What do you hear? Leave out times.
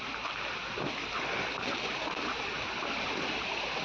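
Steady rush of a rocky mountain stream below a waterfall, with a few sharp snaps of footsteps on brush and stones.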